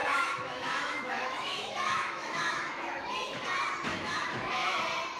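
A crowd of young children shouting and cheering together, many voices overlapping throughout.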